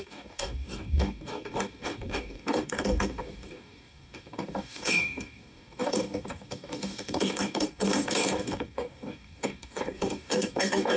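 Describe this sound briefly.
Rapid clicking and rattling of plastic and metal parts, in several bursts with short pauses, as the chrome handle tube is worked into the base of a Sanitaire SL635B upright vacuum by hand.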